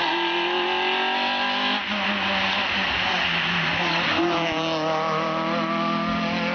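Citroën C2 rally car's engine at high revs as the car approaches and passes on a wet tarmac stage. The note climbs steadily, breaks off briefly about one and a half seconds in, then climbs hard again from about halfway.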